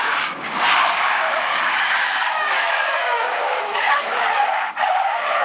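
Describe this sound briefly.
Car tyres squealing continuously as a sedan drifts sideways at speed, the screech wavering in pitch and breaking off briefly a couple of times.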